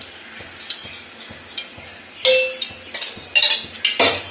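Metal kitchenware clinking and knocking against a pan: a few scattered sharp clinks. A louder one about halfway through rings briefly, then comes a quick run of clicks and the loudest knock near the end.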